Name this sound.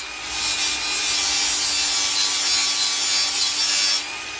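angle grinder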